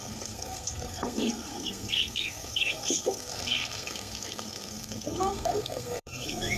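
Batter-coated potato fingers deep-frying in hot oil in a steel karahi: a steady sizzle with small crackles as the oil bubbles, while a metal ladle stirs them. One sharp knock comes a little over half a second in, and the sound cuts out for a moment near the end.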